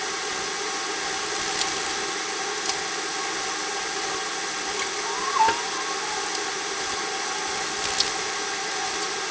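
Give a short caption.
Steady mechanical hum and hiss made of several unchanging tones.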